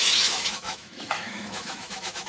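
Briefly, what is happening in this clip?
Flux residue being scrubbed off a motherboard's freshly soldered joints. There are a few short, loud rustling bursts first.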